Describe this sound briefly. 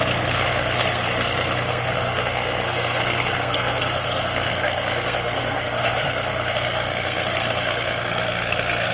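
John Deere turbocharged six-cylinder diesel tractor running steadily under load as it pulls a corn planter, with a high whine over the engine note.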